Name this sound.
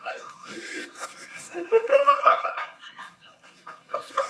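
laughter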